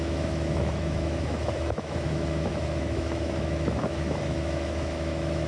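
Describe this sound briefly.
A ferry's engine running steadily.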